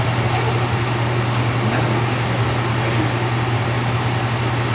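Steady hum of a running fan: a constant low drone under an even hiss, unchanging throughout.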